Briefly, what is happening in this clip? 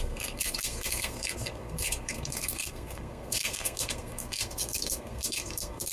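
Close-miked fingertips and fingernails pinching and rubbing a small thin item, making a dense, irregular run of crisp crackles and clicks, with a few sharper clicks scattered through.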